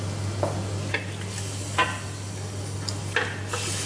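Wooden spatula stirring chicken pieces in a creamy coconut sauce in a steel wok. It scrapes and knocks against the metal a handful of times over a light sizzle and a steady low hum.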